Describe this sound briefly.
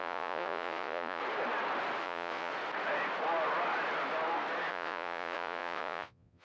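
CB radio receiver tuned to channel 28 (27.285 MHz) passing skip signals from distant stations: unintelligible voices mixed with heavy static.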